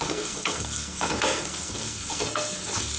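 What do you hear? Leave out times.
Chopped onion, garlic and green chillies sizzling in hot oil while a wooden spatula stirs and scrapes them around the pan, with a few sharp taps of the spatula.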